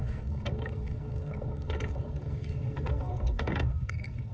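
Small clicks and rattles of a crappie being unhooked by hand, with a denser rattle of clicks nearly three and a half seconds in, over a steady low rumble.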